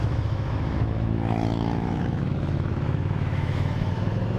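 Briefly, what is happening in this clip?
Motorcycle V-twin engine, the Aprilia Caponord 1200 Rally's, pulling away and accelerating through the gears.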